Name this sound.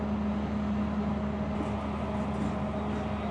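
electric locomotive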